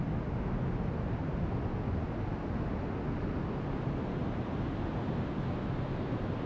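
Mountain torrent rushing through a narrow rock gorge: a loud, steady roar of white water.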